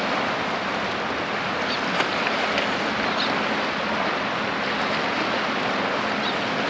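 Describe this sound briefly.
Container ship passing under way: a steady low engine hum over a constant rush of wind and water.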